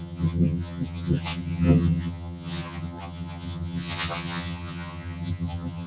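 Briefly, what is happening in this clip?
Water lapping against a small outrigger boat's hull, with wind gusting on the microphone.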